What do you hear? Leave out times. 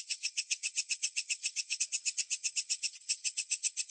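Walang kecek (a katydid, or bush cricket) singing: a loud, high-pitched trill of rapid, even pulses.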